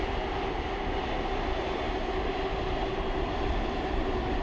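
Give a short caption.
Twin Rolls-Royce Trent 772B-60 turbofans of an Airbus A330-300 running at low power while the jet taxis: a steady jet whine with a few held tones.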